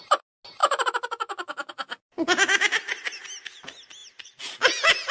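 Women laughing in quick ha-ha-ha bursts, with a short break about one and a half seconds in, after which several voices laugh and giggle together, louder and overlapping.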